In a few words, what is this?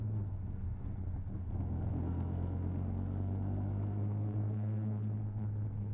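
car exhaust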